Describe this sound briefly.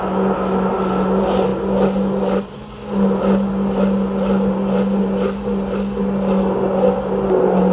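Braun hand-held immersion blender running steadily in a steel pot, emulsifying a sea urchin and egg-yolk base into a mayonnaise-style sauce as oil is added.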